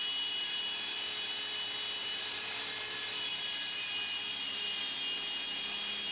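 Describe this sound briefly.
Electric drill boring into a concrete block wall.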